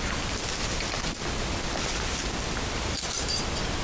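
Steel chain clinking in a few scattered light clicks and rattles as it is handled and laid over a car tire.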